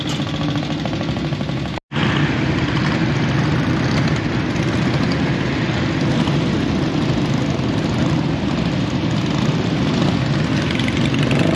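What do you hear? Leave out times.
Engines of a crowd of vintage British single-cylinder and twin motorcycles, mostly AJS and Matchless, running together: idling, with some blipping and pulling away.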